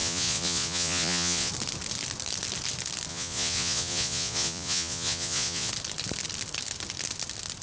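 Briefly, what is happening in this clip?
Open fire crackling steadily, with a few sharper pops, growing somewhat quieter over the stretch.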